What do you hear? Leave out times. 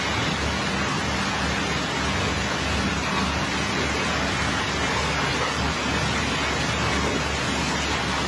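Steady rush of water from a hose jet hitting iron ore and running over a steel barge deck, over the low drone of a running engine.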